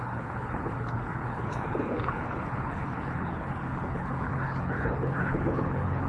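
Steady low rumble of traffic on the highway bridge overhead, with about three short honking waterfowl calls around four and a half seconds in.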